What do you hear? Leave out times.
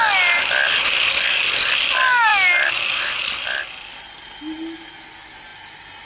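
Chorus of rainforest animals calling to mark territory and attract mates.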